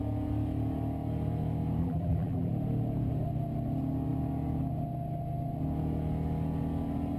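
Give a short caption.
BMW E36 318iS race car's four-cylinder engine heard from inside the cockpit at racing speed, its pitch climbing through the gears and falling away under braking, over and over.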